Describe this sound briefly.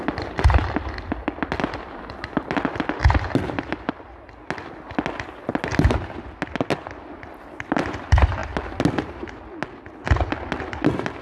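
Fireworks display.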